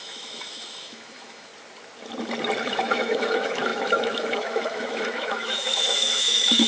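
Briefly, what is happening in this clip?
A scuba diver breathing through a regulator underwater: two long stretches of bubbling exhaust, each with short buzzing bursts and a hiss from the regulator.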